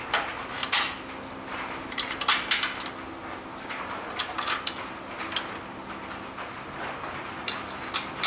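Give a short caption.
Irregular metal clinks and clunks as a steel-and-rubber motor mount and its bolts are handled and set into place on a steel truck frame crossmember, about a dozen sharp knocks in all, over a steady low hum.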